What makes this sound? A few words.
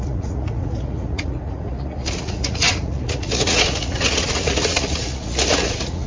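rummaging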